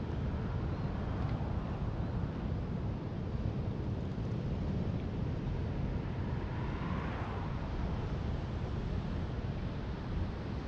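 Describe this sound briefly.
Steady wind rushing over the microphone of a moving electric mountain bike, a constant low rumble.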